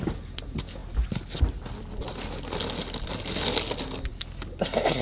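Wood campfire in a fire pit crackling, with scattered sharp pops.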